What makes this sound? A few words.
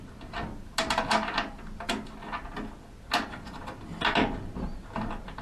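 sheet metal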